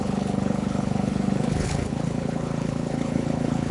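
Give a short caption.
Poulan Pro tiller's small gasoline engine running steadily.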